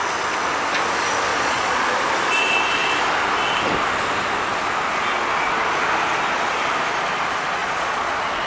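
Steady noise of busy road traffic, with motorbikes and cars passing, and a brief high-pitched tone about two and a half seconds in.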